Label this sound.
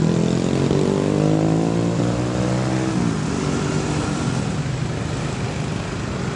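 road traffic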